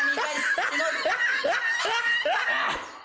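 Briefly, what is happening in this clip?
Laughter.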